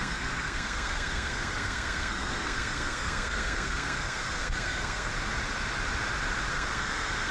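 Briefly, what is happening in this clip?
A tall waterfall plunging into its pool, giving a steady, unbroken rush of falling water.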